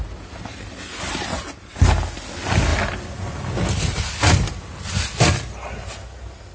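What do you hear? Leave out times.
Four sharp knocks, spaced irregularly, with soft rustling between them.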